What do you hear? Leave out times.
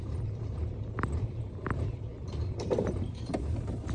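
Truck engine idling, heard from inside the cab: a steady low rumble, with a few sharp clicks and knocks.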